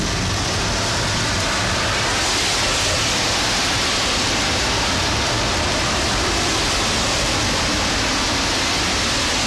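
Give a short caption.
Thunderstorm.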